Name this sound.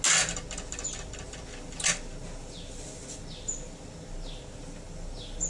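knocks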